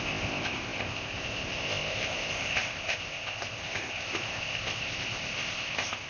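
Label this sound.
freight train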